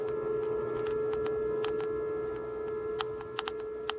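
Geiger counter clicking irregularly, its probe held over the ground to pick up lingering radioactivity; the clicks are scattered at first and come more often in the last second. A steady hum runs underneath.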